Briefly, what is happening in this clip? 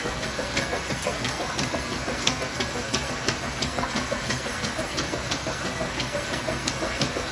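Kenmore Ultra Fabric Care top-load washing machine running steadily: a low motor hum under an even wash of noise, with frequent light clicks.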